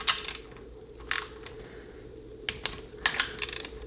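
Torque wrench tightening valve body bolts on a 700R4/4L60 transmission to 98 inch-pounds: four short runs of sharp ratchet clicks, spread across the few seconds.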